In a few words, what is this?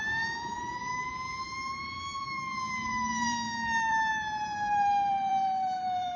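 siren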